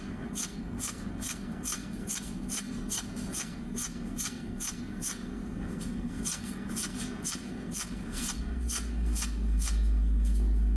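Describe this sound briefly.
Cold welding machine's tungsten-needle torch firing rapid discharges along a seam in thin metal sheet.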